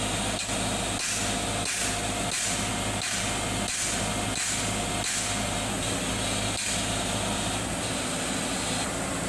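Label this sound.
hammer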